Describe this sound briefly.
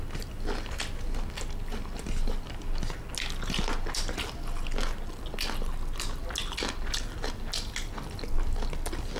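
Close, wet chewing and crunching of a meal of rice and fried chicken gizzard eaten by hand, with many small sharp clicks of biting and fingers on the plates.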